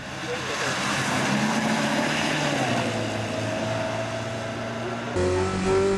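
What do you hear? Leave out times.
Rally car engines revving hard through snowy corners, one car after another, the engine note climbing and dropping with throttle and gear changes. The sound changes abruptly several times as one car gives way to the next.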